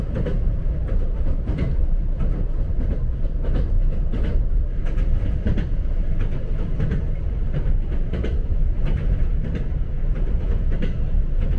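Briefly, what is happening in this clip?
Electric train heard from inside the carriage while running: a steady low rumble of wheels on rails, with frequent irregular clicks and knocks from the track.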